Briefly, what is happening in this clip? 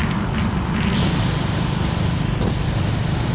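Motorcycles cruising steadily along a road: an even engine drone mixed with heavy wind rumble on the microphone of a moving bike, with no revving or change in speed.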